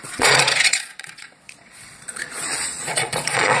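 Handling noises on a table: a short scuff near the start, a few light clicks about a second in, then a louder rustle and clatter near the end as a plate is set down on the table.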